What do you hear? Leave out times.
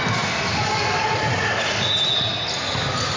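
Basketball being dribbled on a gym floor during a game, with indistinct voices of players and spectators in an echoing hall.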